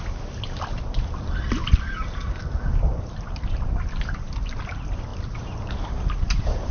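Wind rumbling on the microphone, with light water trickling and many scattered small clicks.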